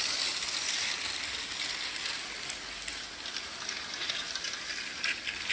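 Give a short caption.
Battery-powered Lego trains running on plastic track: a steady whirr of small electric motors and wheels rattling over the rails, swelling and fading a few times as trains pass close by, with occasional clicks.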